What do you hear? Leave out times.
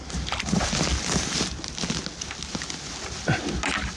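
Dry bankside grass and reeds rustling and crackling, with scattered sharp clicks and knocks, as a large carp is handled by hand at the water's edge.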